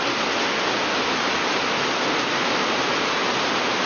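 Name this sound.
rain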